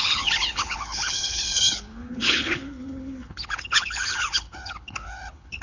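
Several otters squeaking and chirping in quick, high, sliding calls, with a lower held sound lasting about a second midway.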